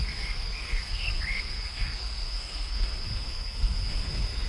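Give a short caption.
Field ambience: insects keep up a steady, even high trill, over a low gusting wind rumble that swells and fades.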